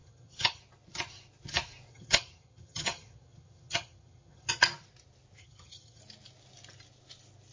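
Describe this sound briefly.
Kitchen knife slicing a spring onion finely on a cutting board.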